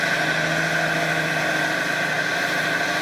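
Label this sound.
dump truck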